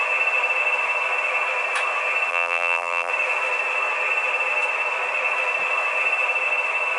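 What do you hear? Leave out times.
Sound decoder in an H0 model SU42 diesel locomotive playing a steady diesel-engine idle through the model's small onboard loudspeaker.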